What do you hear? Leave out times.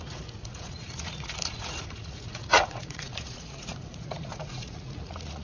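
Clear plastic wrap crinkling and crackling as it is peeled and torn off a new skateboard, in scattered crackles with a few sharper snaps, over a low steady hum.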